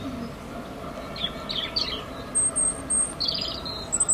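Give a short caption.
Small birds chirping.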